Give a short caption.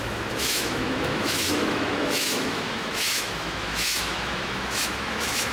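Twig broom sweeping wet leaves and grit on a paved sidewalk.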